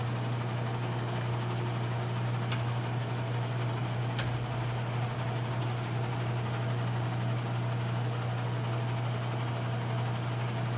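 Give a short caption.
Weiler DA260 engine lathe running with its spindle in low range: a steady motor and gearbox hum with a few light clicks.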